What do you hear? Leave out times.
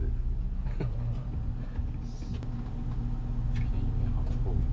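Boat's engine idling with a steady low hum, with a few sharp clicks as a suction-cup mount is handled against the windscreen.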